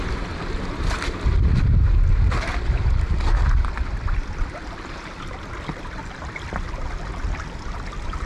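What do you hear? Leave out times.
Creek water running and trickling over rocks in a steady rush.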